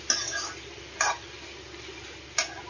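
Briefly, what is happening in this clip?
A spatula scraping and knocking against a kadai as diced ridge gourd is stirred in hot oil, about six sharp strokes over a steady low sizzle.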